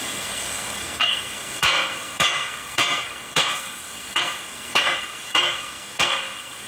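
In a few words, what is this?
hammer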